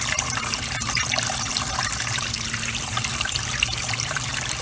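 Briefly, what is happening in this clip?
Small backyard waterfall trickling steadily over stones into a shallow pond.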